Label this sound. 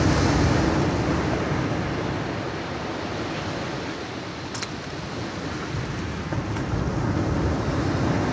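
surf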